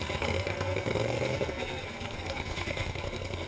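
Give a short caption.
Racing riding lawn mower engine running hard, its pitch sliding down and back up as it slows for a turn and accelerates again.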